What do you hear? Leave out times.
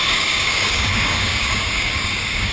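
Waves washing and splashing against jetty rocks, with wind buffeting the microphone as a steady rushing noise and uneven low rumble.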